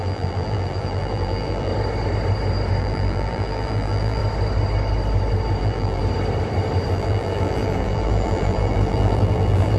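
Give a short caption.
Diesel locomotive hauling an engineering train approaches and passes.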